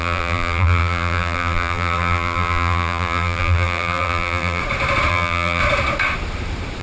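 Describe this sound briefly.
Motorcycle engine running at low speed over a rough dirt track, with irregular thumps and knocks as it rides over bumps.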